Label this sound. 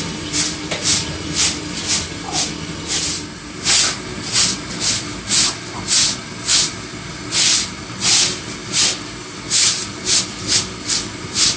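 broom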